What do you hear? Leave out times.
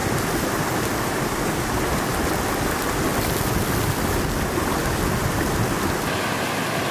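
Steady rush of a shallow river flowing over rocks, with a few faint clicks.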